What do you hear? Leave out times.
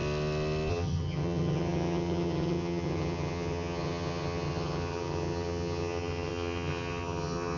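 Honda Cub's single-cylinder four-stroke engine, fitted with a 56 mm bore and taller 17/36 gearing, accelerating hard from nearly a standstill.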